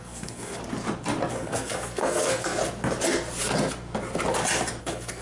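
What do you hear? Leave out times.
Paper instruction sheets rustling and a cardboard accessory box being handled and its flap opened: irregular rustles and light knocks.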